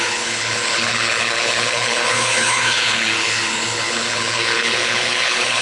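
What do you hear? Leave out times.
JR Forza 450 electric RC helicopter flying hard 3D manoeuvres. Its motor and rotor whine glides up and down in pitch.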